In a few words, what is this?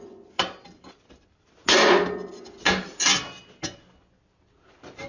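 hammer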